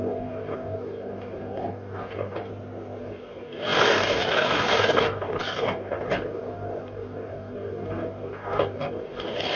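Juki industrial sewing machine running in short stitching bursts, one of about a second and a half some three and a half seconds in and a shorter one near the end, as the two ends of a waistband elastic are sewn together to close it into a loop.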